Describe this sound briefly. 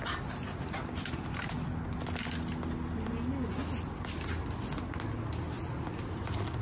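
Newly lit wood fire of split logs crackling: irregular sharp pops and snaps over a low steady rumble.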